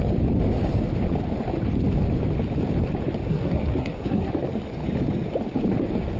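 Dragon boat crew paddling hard at race pace, single-blade paddles digging in and splashing water in an uneven churn, with wind rumbling on the microphone.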